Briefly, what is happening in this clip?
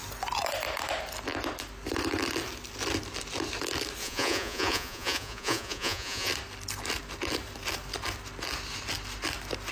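Hard balloon ice being bitten and chewed, a dense run of sharp cracks and crunches as the round ice balls break up between the teeth.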